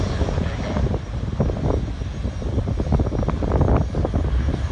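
Strong gusty wind buffeting the microphone in uneven rumbling gusts, over the steady noise of jet airliner engines at the airport.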